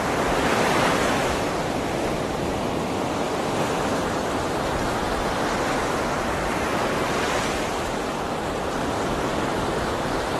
Big waves, sound of the waves
Zoom H4n+Rode NT4(soundmap 20120711-12 )